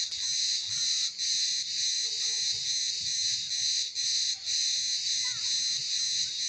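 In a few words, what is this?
cicadas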